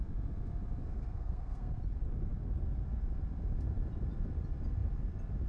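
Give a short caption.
Heavy wind buffeting on the microphone of a Honda CBR250RR on the move, with the engine and its R9 Austin carbon exhaust running underneath.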